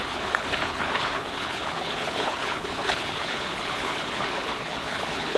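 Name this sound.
boat engine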